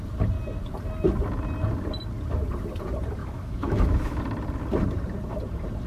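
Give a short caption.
Wind buffeting an outdoor microphone: a steady low rumble with irregular gusty thumps.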